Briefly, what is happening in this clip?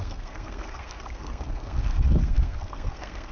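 Kayak being paddled on a river.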